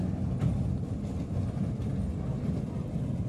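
Small children's ride train rolling along its miniature steel track: a steady low rumble, with a light click about half a second in.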